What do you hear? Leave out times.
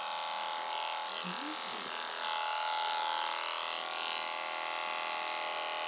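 Electric dog-grooming clipper buzzing steadily as it trims the short hair on a miniature schnauzer's ears.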